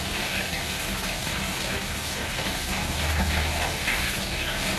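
Water spilling steadily from a small sheet-waterfall spillway into a garden fish pond, a continuous splashing of falling water.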